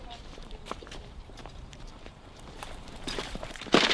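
Footsteps on paving among people talking, with a sudden loud thump near the end as two people bump into each other.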